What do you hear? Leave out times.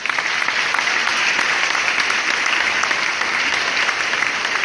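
An audience applauding.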